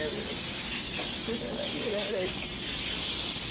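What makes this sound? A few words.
aerosol spray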